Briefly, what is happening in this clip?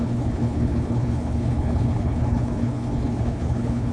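Steady low machine hum with a few held low tones under an even hiss, unchanging throughout.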